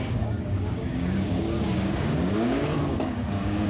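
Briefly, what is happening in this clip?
Several minivan engines revving hard at once, their pitch rising and falling again and again as they accelerate and back off in a demolition derby.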